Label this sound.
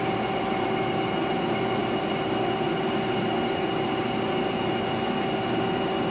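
CNC lathe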